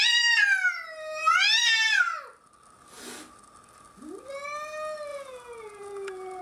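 Domestic cat giving two long, wavering threat yowls at a bobcat. The first is loud and swells twice. The second starts about four seconds in, lower, and slides steadily down in pitch.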